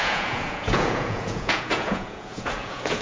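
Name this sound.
thumps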